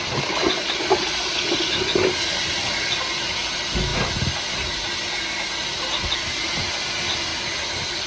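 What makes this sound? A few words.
water faucet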